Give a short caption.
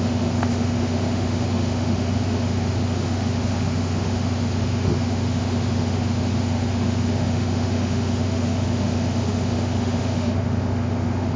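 Steady low mechanical hum.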